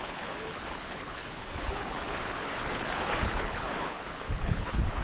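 Steady rushing of wind, with a few low gusts buffeting the microphone near the end.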